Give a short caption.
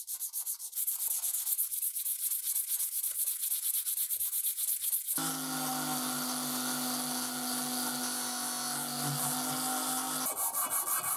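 An electric detail sander runs with a steady buzzing hum as it sands body filler on a cast-iron press frame.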